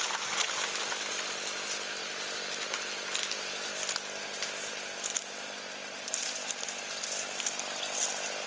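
Chainsaw running steadily at part throttle, its constant engine note over a broad buzz; a loud rush of noise at the very start dies away within about a second.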